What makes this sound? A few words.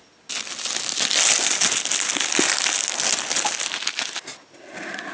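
shrink wrap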